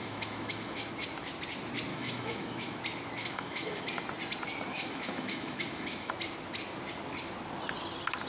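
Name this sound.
animal call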